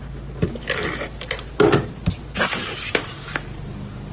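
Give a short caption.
Cardstock being handled and pressed into place: soft paper rustling and sliding with a scattering of light taps and clicks.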